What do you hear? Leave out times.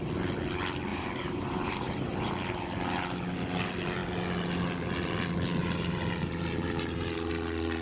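A Piper PA-28 Cherokee Archer's four-cylinder Lycoming engine and propeller at takeoff power as the plane climbs out past and away.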